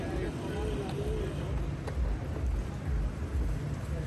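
Busy street hubbub: people's voices over a heavy, uneven low rumble, with one sharp click about two seconds in.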